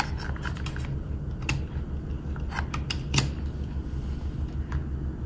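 Scattered light clicks and taps of a smartwatch being handled and set down on a wireless charging pad, over a steady low hum.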